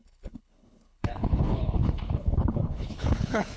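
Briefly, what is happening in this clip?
A low hum with almost nothing else.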